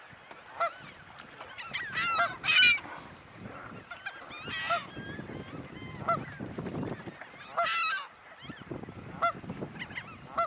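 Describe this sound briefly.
Waterbirds at a nesting colony calling.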